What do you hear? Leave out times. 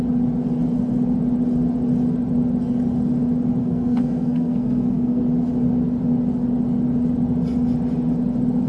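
A steady mechanical hum on one constant low tone, unchanging in level.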